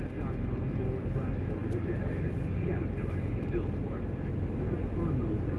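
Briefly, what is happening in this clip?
Steady low road and engine rumble inside a moving car's cabin, with faint indistinct talk underneath.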